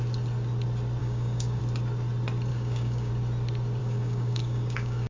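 A steady low hum under sparse, faint ticks and crackles as a stick is worked in a small steel pot of hot molten pine pitch.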